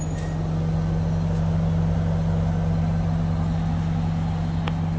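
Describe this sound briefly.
Daikin Fit inverter heat pump outdoor unit running.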